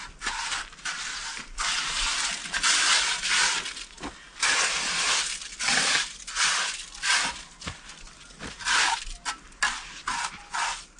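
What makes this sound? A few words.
trowel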